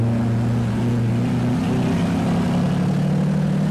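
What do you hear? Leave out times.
Lamborghini Aventador SV's V12 engine running at low revs as the car crawls along.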